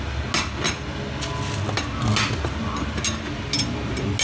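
Kitchen dishes and cookware clinking and knocking on a glass-top stove: about seven sharp clinks spread out, the loudest about two and a half seconds in, over a low steady hum.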